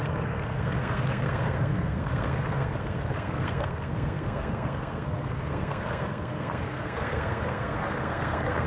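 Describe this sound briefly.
Harbour ambience: wind buffeting the microphone over waves on the water, with a steady low hum of boat engines underneath.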